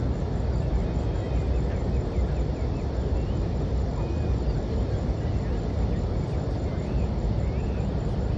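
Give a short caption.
Outdoor ambience: a steady low background rumble with faint, scattered bird chirps throughout.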